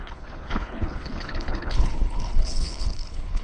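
Wind buffeting the microphone in a steady low rumble, with splashing as a hooked smallmouth bass thrashes at the surface near the start.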